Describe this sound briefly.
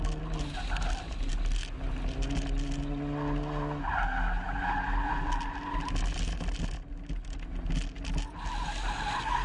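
Car engine revving up and down as it is driven hard on dirt, its pitch climbing and dropping several times with the gear changes and corners, over tyres sliding on loose dirt. Heard from inside the cabin with the window open, under a steady heavy low rumble of wind and road noise.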